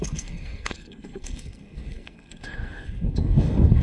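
Wind buffeting the camera microphone, growing louder near the end, with a scatter of light clicks early on from hands working a crankbait out of a bass's mouth.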